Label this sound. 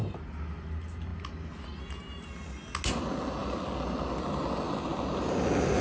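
blowtorch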